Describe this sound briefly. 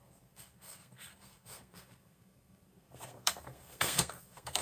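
Paper and cardstock being handled on a desk.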